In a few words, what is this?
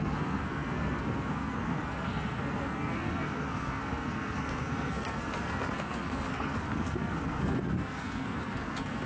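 players shouting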